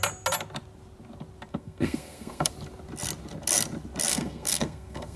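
Socket ratchet clicking as a car battery terminal nut is tightened down on a battery-maintainer lead. A few quick clicks come first, then regular strokes about two a second from about one and a half seconds in.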